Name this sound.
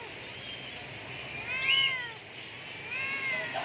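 cat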